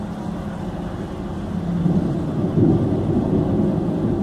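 Steady heavy rain falling on flooded ground, heard through an open window. A low rumble swells about two seconds in and stays loud.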